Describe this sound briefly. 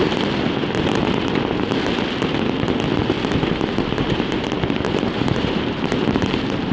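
A large fireworks display going off.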